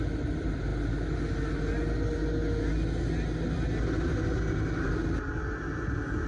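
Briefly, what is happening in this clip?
Diesel engine of a wheel loader running steadily, a loud, even low drone.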